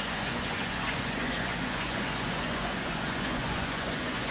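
Steady splashing and trickling of water in an indoor koi fry tank, with a low steady hum underneath.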